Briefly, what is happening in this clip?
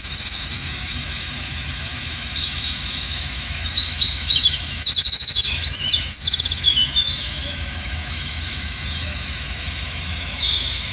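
Small birds chirping and twittering in short, irregular calls throughout, over a steady low hum.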